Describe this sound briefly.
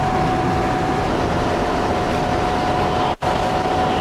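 Steady road and engine noise inside the cabin of a moving Lada car, with a faint whine that slowly rises in pitch as the car gathers speed.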